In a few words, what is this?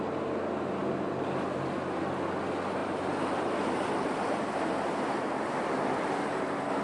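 ship engine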